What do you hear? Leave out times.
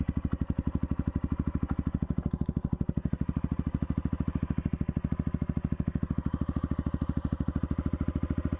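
Honda XR650L's single-cylinder engine idling steadily, in an even, regular pulse.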